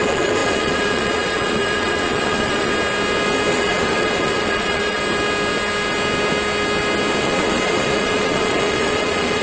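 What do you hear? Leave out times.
Wing Wing Z-84 flying wing's electric motor and pusher propeller whining steadily in flight, picked up by the onboard camera, its pitch stepping slightly a few times as the throttle shifts.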